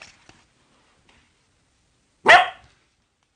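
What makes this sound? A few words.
dog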